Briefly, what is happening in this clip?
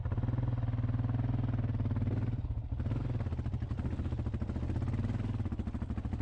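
Kawasaki KLR650's single-cylinder engine pulling under load up a rocky dirt hill climb.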